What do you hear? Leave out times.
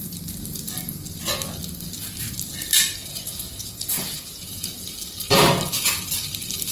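Butter melting and sizzling in a hot metal pot, the sizzle growing steadily louder as it heats.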